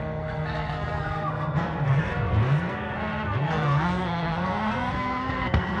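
Rally car engines running hard at high revs. Around the middle the revs drop and climb again, as the cars lift off and accelerate, and then they hold a higher steady note. A single sharp crack comes near the end.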